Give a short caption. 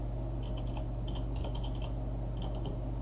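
Typing on a computer keyboard: runs of quick key clicks broken by short pauses.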